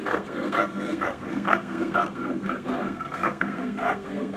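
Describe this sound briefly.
Fabric shears snipping through sheer organdy and its pinned paper pattern, a run of short cuts at an uneven pace with rustling of the paper and cloth.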